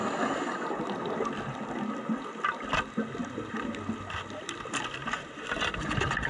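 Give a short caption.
Scuba diving heard underwater: a steady watery hiss.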